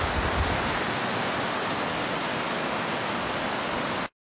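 Shallow, rocky river rushing steadily over stones in riffles, a constant even rush of water. It cuts off suddenly about four seconds in.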